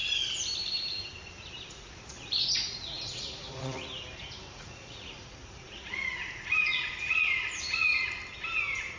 Soundscapes > Nature
Hot summer woods hawk Deer snort Little Grassy RTR Trail July 2 2025
A busy recording made in heavy woods of the Crab Orchard National Wildlife Refuge in southern Illinois, on Wednesday July 2 2025. Like most deciduous forests in the northern hemisphere, summer is when the majority of birds are the warblers and other migrants that live in central America and the Caribbean in winter. During summer, these birds invade these full-of-food forests to gorge on insects and raise a family. For those of you interested in the names of some of the birds that you hear on this audio clip, they are, in no particular order: Indigo Bunting, Eastern Towhee, Red-Shouldered Hawk, Red-Eyed Vireo, Blue Jay, Acadian Flycatcher, and a Hooded Warbler. Also noteworthy in this recording occurs at 40 seconds in, 44 seconds in and again at 52 seconds in. These are the times a male Deer expresses his unhappiness at my being there.! Startled me as I stood there surrounded by thick forests. But, after all, I was in his living room. Recorded with Sound Devices 702 audio recorder.
Birds, Forest, Nature, naturesound, Summer